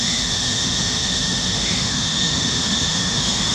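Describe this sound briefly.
Steady outdoor background noise: a constant low rumble with a steady high-pitched buzzing drone above it, and no clear animal calls.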